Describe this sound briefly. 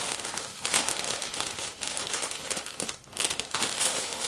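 Plastic chip bag crinkling loudly and unevenly as it is handled and pulled open by hand.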